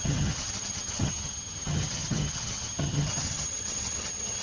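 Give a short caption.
Small jet engine mounted on a ride-on mower running continuously and very loud: a steady high-pitched whine over uneven low rumbling.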